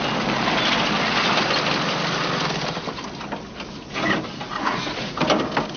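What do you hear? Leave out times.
Red Jeep CJ-7 Renegade driving up and pulling in.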